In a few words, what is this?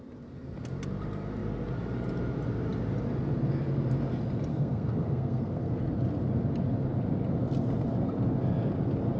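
car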